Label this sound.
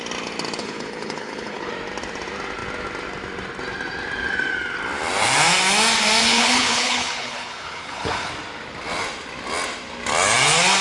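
RC car engine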